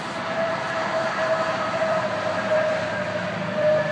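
Heavy-haul tractor-trailer with a long multi-axle lowboy trailer rolling slowly past: a steady rumble of tyres and running gear with a steady whine over it.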